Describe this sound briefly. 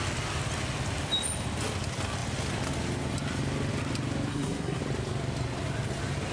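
Steady low rumble of street traffic, with motor vehicles running nearby.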